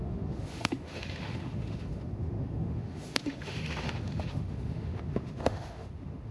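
Wind rumbling on the microphone over water washing, with two hissing surges and three sharp clicks.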